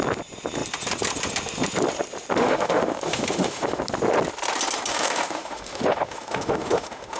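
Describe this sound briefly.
Electric scooter being ridden on an asphalt road.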